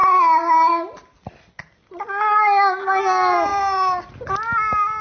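A domestic cat at a window giving three long, drawn-out meows at a steady, slightly falling pitch. The first ends about half a second in, the second lasts about two seconds, and the third comes near the end. The meows come across as the words 'rápido' and 'abre' (open).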